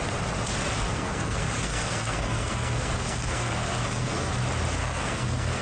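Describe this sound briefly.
Wind buffeting the microphone over small waves washing on the shore.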